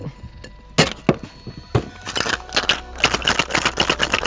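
Ice cubes dropping into a metal cocktail shaker tin with a few sharp clinks, then the sealed tins shaken hard, the ice rattling in a fast steady rhythm of about five or six strokes a second.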